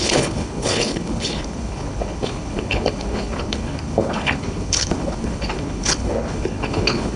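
Close-miked eating of instant noodles: noodles drawn into the mouth off chopsticks and chewed, with a string of short wet mouth clicks and smacks, the loudest just after the start.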